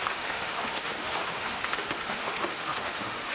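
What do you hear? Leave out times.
A hailstorm with heavy rain pelting down: a dense, steady clatter of hailstones and rain hitting the ground.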